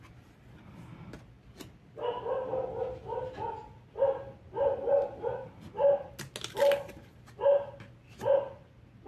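A dog barking repeatedly, starting about two seconds in, at roughly one to two barks a second.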